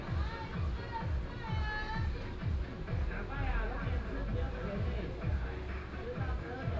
vendors peddling, Traditional Markets, Binaural recordings, Sony PCM D100+ Soundman OKM II